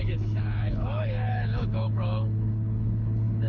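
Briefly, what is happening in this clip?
A car's steady engine and road drone heard from inside the cabin at a constant cruising speed.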